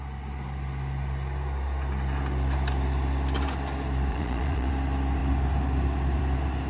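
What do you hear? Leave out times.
Diesel engine of a John Deere 60G compact excavator running steadily.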